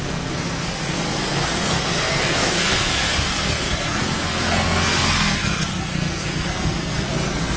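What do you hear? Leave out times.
Street traffic of motor scooters and motorcycles.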